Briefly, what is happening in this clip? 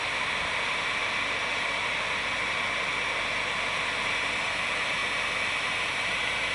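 Handheld electric heat gun running steadily, blowing hot air onto a polyethylene kayak hull to soften the plastic for welding: an even rush of air with a thin high whine from its fan.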